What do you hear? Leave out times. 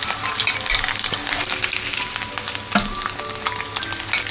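Salmon fillets sizzling in hot olive oil in a frying pan, with scrapes and taps of a metal spatula as they are turned.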